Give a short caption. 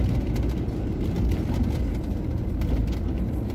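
Car interior noise while driving: a steady low rumble of engine and tyres on the road, heard inside the cabin.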